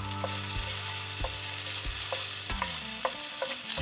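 Ginger-garlic paste sizzling in hot oil in a stainless steel pan. A wooden spatula stirs it, with light irregular knocks and scrapes against the pan about once or twice a second.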